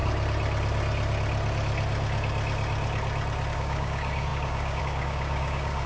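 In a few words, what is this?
tractor engine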